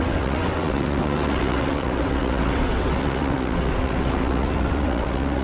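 Caterpillar 6015B hydraulic mining excavator at work, its large diesel engine running under load with a steady, loud low rumble and a faint wavering hum.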